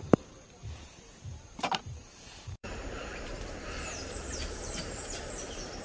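Ayahuasca vine struck with a wooden club on a wooden board: two sharp knocks, the first the loudest. After an abrupt cut, a river rushing steadily with birds calling in a run of short falling chirps over it.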